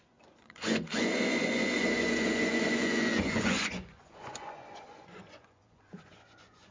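Cordless drill running at a steady speed for about three seconds, starting about half a second in, as a 7/64-inch bit bores a pilot hole through the door's sheet metal for a speaker screw. Light clicks and handling noises follow.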